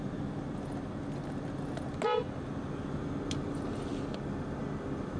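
A single short car horn toot about two seconds in, over the steady hum of a car cabin idling in traffic.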